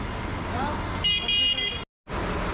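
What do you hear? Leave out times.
Busy street traffic with a steady low engine rumble and faint voices.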